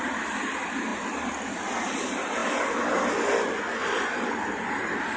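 Steady hum of city road traffic, with cars passing on the roads around the bridge.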